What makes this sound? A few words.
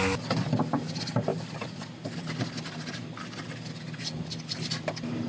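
air sander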